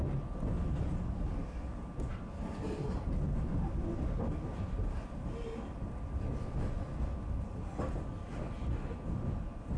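SEPTA Regional Rail electric commuter train running underground, heard from inside the passenger car: a steady low rumble of wheels on track with a faint steady hum. A few sharp clicks come through about one and a half seconds in and again near the end.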